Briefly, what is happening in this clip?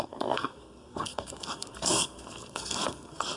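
A metal spoon stirring raw chicken fillets and seasoning in a plastic container: irregular wet squelches and clicks of the spoon against the container.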